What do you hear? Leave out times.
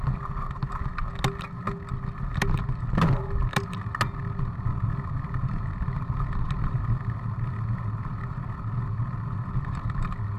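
Riding noise from a mountain bike rolling along a rough village road: wind rumbling over the microphone, tyre hum, and scattered sharp clicks and rattles from bumps and the bike.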